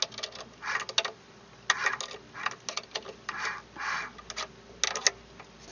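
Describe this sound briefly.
Metal lathe boring out the inside of an annealed ball-bearing inner race: first a series of short clicks and knocks as the ring is clamped in the three-jaw chuck.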